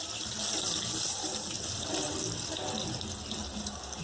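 Eggplant and potato wedges sizzling steadily in hot mustard oil in a kadai.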